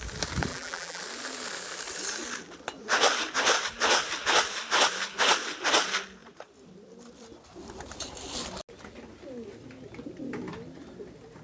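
Domestic pigeons cooing repeatedly in their loft. A low thump at the start, and a quick run of about seven sharp, noisy strokes in the middle.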